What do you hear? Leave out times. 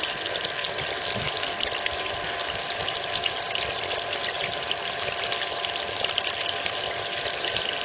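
Water pouring down and splashing steadily over rocks.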